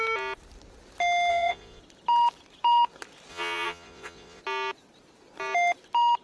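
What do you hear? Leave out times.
Minelab Go-Find 66 metal detector sounding short target-tone beeps that change between lower and higher pitches.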